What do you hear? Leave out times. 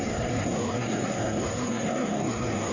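Steady, unchanging night ambience: a constant high-pitched drone with a low hum underneath.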